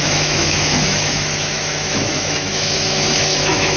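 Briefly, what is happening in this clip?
Automatic cable tie gun at work on a wire harness: a run of sharp, irregular clicks as ties are fed, tensioned and cut off, over a steady hiss and hum.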